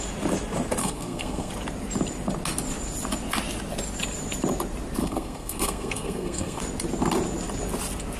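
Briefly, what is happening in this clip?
Greater Swiss Mountain Dog chewing and gnawing a hard, frozen bread roll: quiet, irregular crunches and clicks.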